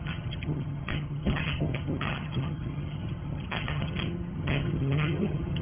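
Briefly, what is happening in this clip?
Small laser-cut MDF kit pieces being pressed out of their sheet and set down on a table: irregular light wooden clicks and taps.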